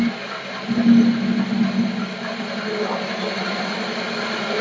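Small metal lathe running steadily with a low hum, swelling briefly about a second in, as a parting tool is hand-fed into a spinning brass cutlass bearing tube.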